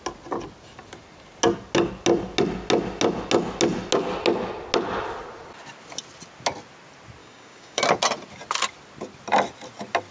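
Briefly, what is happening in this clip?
Hammer driving nails into wooden railing balusters.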